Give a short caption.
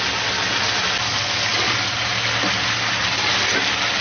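Vegetables and ground spice paste sizzling in hot oil in a metal bowl, stirred with a metal spatula that scrapes now and then.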